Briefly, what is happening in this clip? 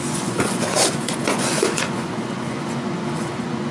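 Packaging being handled.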